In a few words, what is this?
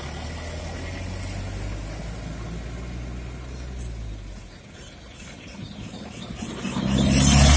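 dump truck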